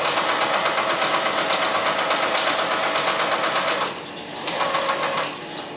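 Sewing machine stitching fast and evenly while chain-piecing quilt patches. A run of about four seconds is followed by a short pause and a second run of about a second, then it stops.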